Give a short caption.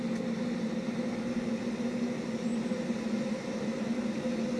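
Steady low mechanical hum with an unchanging pitch over a constant background noise.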